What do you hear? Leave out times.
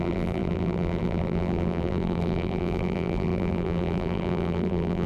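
Alstom Metropolis C830C metro train running through a tunnel, heard from inside the car.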